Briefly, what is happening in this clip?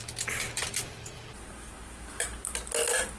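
Close-up mouth sounds of spicy instant noodles being eaten with chopsticks: slurping and chewing.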